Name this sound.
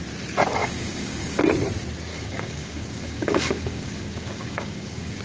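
plastic toys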